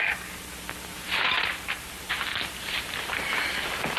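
Rustling and crackling of dry leaves, branches and cloth as a man moves and disentangles himself, with a louder rustle about one and a half seconds in and short crackles near the end.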